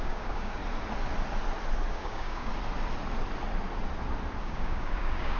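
Wind buffeting a GoPro Hero 9's microphone: a steady low rush whose level flutters constantly, with a broad outdoor noise beneath it.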